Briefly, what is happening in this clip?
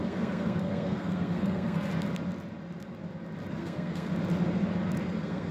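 Tram running, heard from inside the passenger car.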